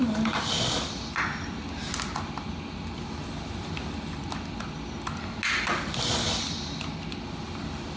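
Small plastic toy pieces clicking and tapping as they are handled, with brief rustles. This is a doll's toy suitcase and its accessories being packed, a suitcase that comes apart when overstuffed. The sharpest clicks come about five and a half seconds in.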